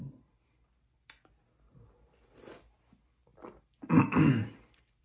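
A person tasting iced coffee: a few soft sips and small clicks, then a drawn-out 'mmm' about four seconds in, falling in pitch.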